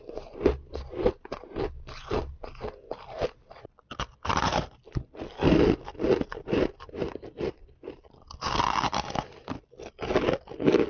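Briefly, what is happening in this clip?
Coloured soft shaved ice being bitten and chewed close to a clip-on microphone: a steady run of rapid crunches, broken by a few longer hissing bursts.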